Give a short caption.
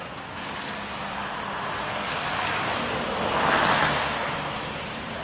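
A vehicle driving past on the street.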